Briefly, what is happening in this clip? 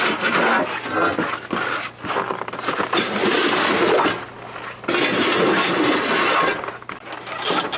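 Snow being cleared off a wooden cabin deck with a long-handled hand tool.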